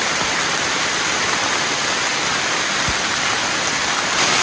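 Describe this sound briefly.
Steady summer rain falling on forest leaves: an even hiss with no other sound standing out. Its loudness steps up or down abruptly several times.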